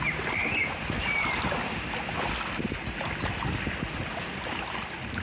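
Small waves lapping against shoreline rocks, with wind gusting on the microphone. A few short high chirps sound in the first two seconds.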